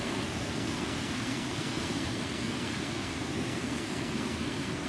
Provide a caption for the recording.
The sound of a beach in Noirmoutier in September 2022. Recorded by me on a Tascam DR-05.